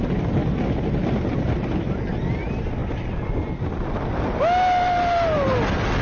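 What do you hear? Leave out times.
Wooden roller coaster train rumbling along its wooden track, with heavy wind buffeting the microphone.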